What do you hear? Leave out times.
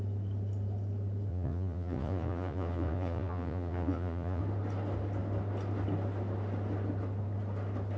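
Electrolux EWF 16589 W front-loading washing machine in the wash phase of a 60 °C cotton programme, its drum tumbling wet laundry with water sloshing over a steady hum.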